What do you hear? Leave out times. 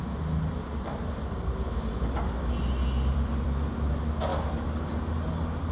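Diesel engines of an excavator and dump trucks running.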